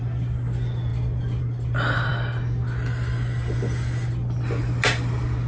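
Steady low hum under a quiet room, with a person breathing: a short audible breath a little under halfway through, then a fainter, longer one. Near the end there is a single sharp click, the loudest sound.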